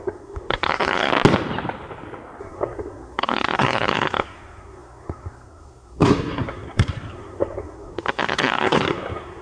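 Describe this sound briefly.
Dominator PFX574C 10-shot crackle chrysanthemum fireworks cake firing shot after shot.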